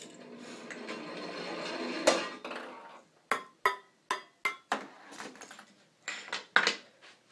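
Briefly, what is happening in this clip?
Small plastic balls and toy pieces knocking, clattering and rolling through a homemade chain-reaction machine.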